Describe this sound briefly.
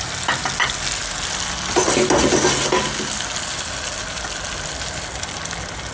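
Chicken pieces and peppers sizzling in a hot frying pan, with a few bouts of metal tongs clicking and scraping against the pan as the food is turned.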